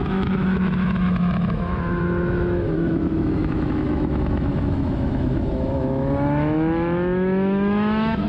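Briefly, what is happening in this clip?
Kawasaki ZRX's inline-four engine under way, its pitch rising and falling over and over as the rider accelerates, shifts and eases off for bends, over steady wind rush.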